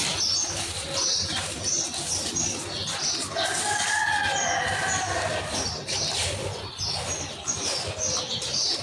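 Small birds chirping over and over, with one longer drawn-out call about three and a half seconds in, and a brief knock at the very start.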